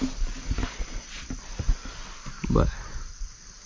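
Footsteps on sawdust-covered ground, a string of irregular soft thuds, with insects chirring steadily in the background.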